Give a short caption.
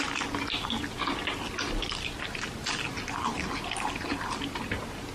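Close-up eating sounds of a mouthful of spicy instant noodles being chewed: many small, irregular wet mouth clicks and smacks.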